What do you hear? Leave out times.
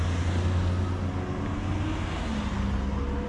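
Road traffic: cars passing one after another, their engine and tyre noise swelling and fading over a steady low rumble.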